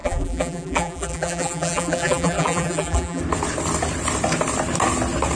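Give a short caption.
Wire whisk beating a thin flour-and-egg batter in a bowl: a rapid, irregular run of light clicks and taps as the wires strike the bowl.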